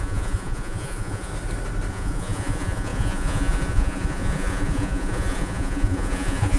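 Steady low rumbling noise, with a faint hum coming in about two and a half seconds in and stopping near the end.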